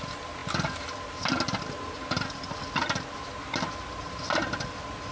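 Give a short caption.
Small ball rattling inside a clear plastic handheld basketball-hoop puzzle toy as it is tilted and turned, giving irregular light clicks and taps against the plastic shell.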